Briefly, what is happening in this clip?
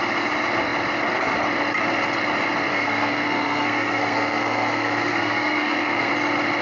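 Scania timber truck's engine running steadily, driving its loader crane, with a steady hum throughout. A few knocks of logs being handled.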